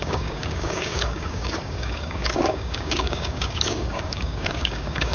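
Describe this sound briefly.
Several people eating noodles: slurping and chewing, with many light clicks of chopsticks against ceramic bowls.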